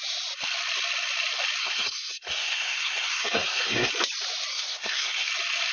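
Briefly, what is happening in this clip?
Automatic cap-nut welding machine running.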